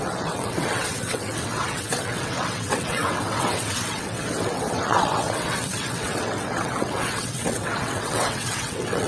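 Hands squeezing and kneading gritty red dirt in muddy water: wet squelching and squishing with grainy crackle and small splashes, a few louder squishes about halfway through and near the end.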